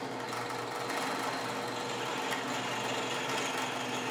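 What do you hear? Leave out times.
Drill press spinning a cast fiberglass-resin piston while a nail ground to a chisel edge cuts an O-ring groove into it, the tool chattering against the resin.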